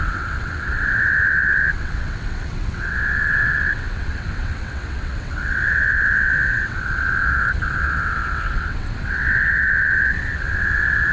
Pingxi District, New Taipei City - The frogs
Pingxi District, 四廣潭, 13 November